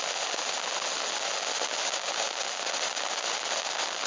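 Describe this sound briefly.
Several Crowning Glory sparklers burning together, giving a steady, dense crackling hiss of spraying sparks.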